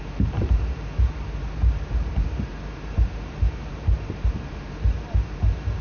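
Irregular dull low thumps, roughly one or two a second, over a steady low hum: bumps of a moving handheld camcorder on its built-in microphone.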